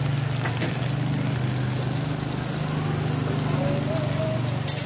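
A steady low hum, with shellfish simmering in broth in a metal pan and a couple of light clicks, about a second in and near the end.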